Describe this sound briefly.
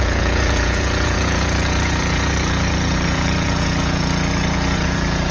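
Ariens RapidTrack Platinum 28 SHO two-stage snowblower engine running steadily.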